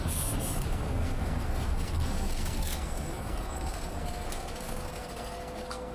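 Cabin sound inside a Solaris Urbino 18 articulated bus: a low engine and drivetrain rumble with a whine that drops in pitch. The whole sound grows quieter from about halfway through as the bus slows for a stop.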